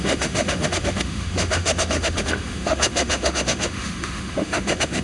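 A round scratcher tool scraping the coating off a scratch-off lottery ticket in fast back-and-forth strokes, several a second, in short runs with brief pauses between them.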